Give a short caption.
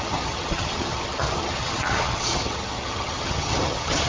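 Two grapplers working on a padded mat.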